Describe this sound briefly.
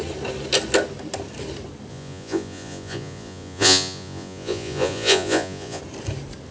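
Singer Heavy Duty 4432 sewing machine worked slowly by its hand wheel, stitch by stitch through leather around a corner.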